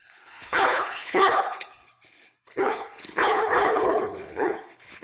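Pit bull barking loudly in bursts: two sharp barks about a second in, a longer run of barking from about three seconds, and one more bark near the end.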